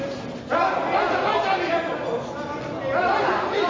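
Several people shouting encouragement at the boxers, raised voices overlapping in an echoing sports hall, with loud bursts of shouting about a second in and again near the end.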